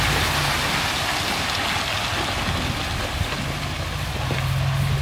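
Diesel engine of a semi truck running as it slowly pulls a loaded flatbed trailer away, over a steady hiss. The engine note grows louder and steadier about four and a half seconds in.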